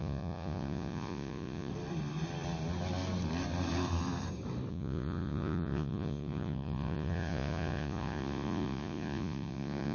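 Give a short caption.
Several pit bike engines running and revving as the bikes race on a dirt motocross track, their pitch rising and falling with the throttle.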